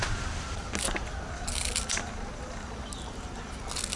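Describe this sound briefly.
Kitchen scissors snipping through bunches of fresh green herb stems.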